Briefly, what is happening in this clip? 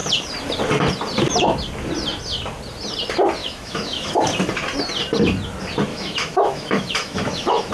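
Chickens clucking now and then, about a dozen short calls, over a steady run of quick, high, falling peeps.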